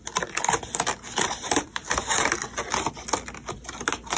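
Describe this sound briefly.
Stiff construction paper crinkling in many small, irregular clicks as the cut fringe tabs around a paper circle are bent back by hand.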